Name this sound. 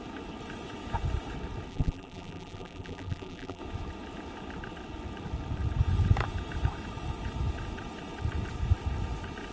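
background noise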